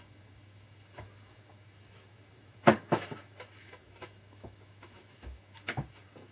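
Scattered light knocks and clicks of paint brushes and small paint pots being handled and put down, the loudest about two and a half seconds in, over a faint steady hum.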